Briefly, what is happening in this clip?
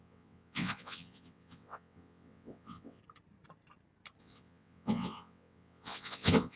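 Trading cards and their pack wrappers being handled: a few faint clicks and rustles.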